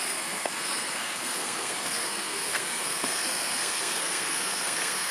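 Outdoor ambience: a high-pitched insect buzz that pulses at first and then holds steady from about halfway, over a steady hiss.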